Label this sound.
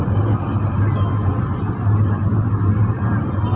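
car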